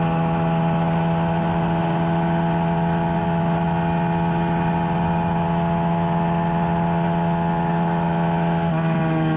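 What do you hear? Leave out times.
Yamaha LC135 single-cylinder four-stroke engine, bored out to 150cc, running hard at high revs on track.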